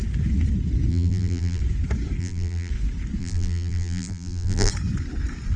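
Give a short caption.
Mountain bike descending a dirt and gravel trail at speed: heavy wind rumble on the microphone, tyres rolling over loose dirt and small rocks, and scattered ticks and rattles from the bike.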